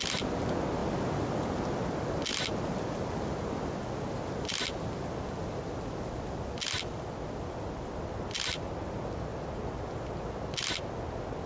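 Single-lens reflex camera shutter firing six times, about every two seconds, each a brief double click, over faint steady background noise.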